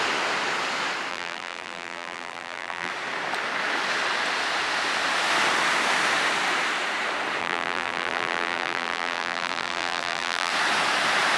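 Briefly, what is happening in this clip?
Sea surf breaking on a stony shore.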